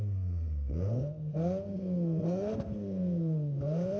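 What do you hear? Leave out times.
2010 Toyota Camry 2.4 L inline-four revved over and over in Park through an aftermarket catback exhaust.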